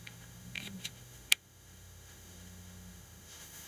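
Hands handling a picture book: a few light taps, then one sharp click about one and a half seconds in, and a faint rustle near the end as a hand reaches for the page. A steady low electrical hum runs underneath.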